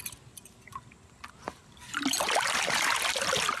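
A large rainbow trout thrashing in shallow river water as it breaks free of the hand. A burst of splashing and churning starts about halfway through.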